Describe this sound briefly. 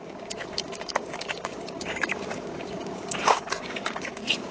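Close-miked eating sounds: chewing, wet mouth smacks and the squelch of fingers tearing soft luchi and dipping it into mutton curry, as many short irregular clicks and smacks over a steady low hiss.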